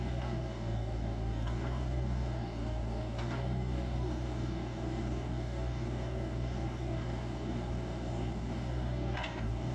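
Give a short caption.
Kubota KX155 mini excavator's diesel engine running steadily while the boom and arm are worked, with a few light clicks along the way.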